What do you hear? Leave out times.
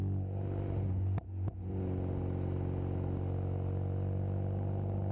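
Renault Megane RS250's turbocharged four-cylinder through a straight-through 3-inch Milltek centre section and small Powerflow rear box, heard from outside the car.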